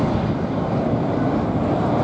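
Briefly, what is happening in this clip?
Airbus A330 airliner's twin jet engines at take-off thrust during the climb-out just after lift-off: a steady, loud rush of engine noise.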